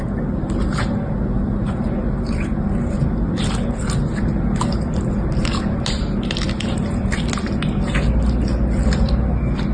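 Translucent slime squeezed and kneaded between fingers, making irregular small wet clicks and pops, with one sharper pop about six seconds in, over a low steady hum.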